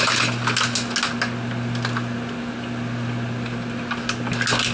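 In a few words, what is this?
clicking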